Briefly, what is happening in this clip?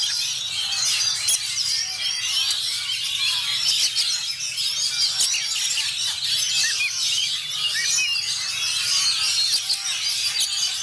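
Dense, unbroken chorus of many caged oriental magpie-robins (kacer) singing at once, a tangle of rapid high whistles and chirps, over a faint low hum.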